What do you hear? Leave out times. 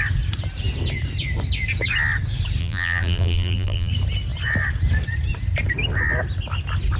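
Ducks quacking faintly a few times.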